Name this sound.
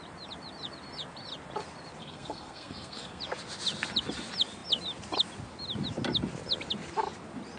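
chicks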